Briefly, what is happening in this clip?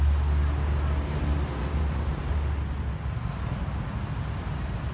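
Busy road traffic.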